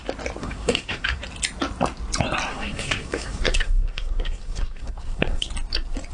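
A person chewing and biting a mouthful of food close to the microphone: irregular wet, smacking and crunchy mouth sounds.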